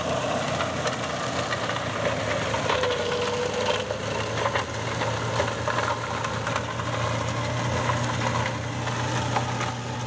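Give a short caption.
John Deere tractor engine running steadily under load while its rear-mounted flail mulcher shreds olive pruning debris.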